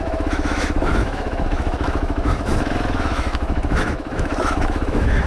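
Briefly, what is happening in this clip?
Hero Xpulse 200's single-cylinder engine running under load as the motorcycle climbs a steep, rough off-road trail, with frequent sharp knocks throughout.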